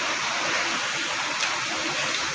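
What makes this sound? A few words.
ambient noise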